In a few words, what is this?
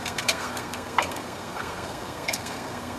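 suction cup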